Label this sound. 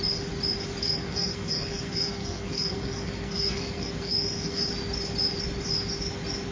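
cricket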